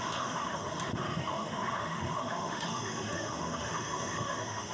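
A few light taps of a steel spoon against a raw eggshell to crack it, the sharpest about a second in, over steady background noise.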